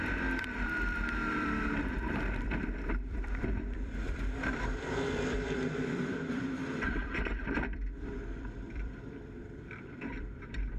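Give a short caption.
A dirt-track race car's engine heard from inside the cockpit, running loud and steady.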